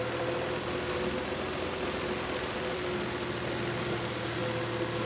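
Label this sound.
car engine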